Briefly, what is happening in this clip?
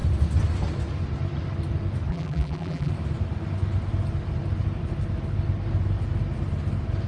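Cabin sound of a Scania OmniCity bus under way: its nine-litre five-cylinder diesel engine running along with a steady low road rumble, and scattered small rattles and clicks from the bodywork.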